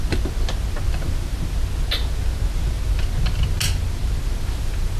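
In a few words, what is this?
gearbox shell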